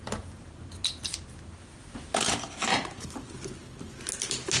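Plastic shrink wrap on a cardboard box being picked and cut open: short scratchy scrapes and clicks, a few single strokes spaced apart, then a quick run of them near the end.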